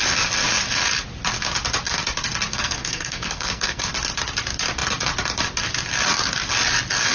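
Rhinestone-covered special-effects mask being peeled off the head by hand: a dense, rapid crackling and rubbing of adhesive and stones, with a short break about a second in.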